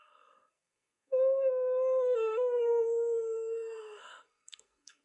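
A woman's long voiced yawn: a faint breath in, then one held open-mouthed 'aaah' lasting about three seconds that sinks slightly in pitch and trails off into a breathy sigh.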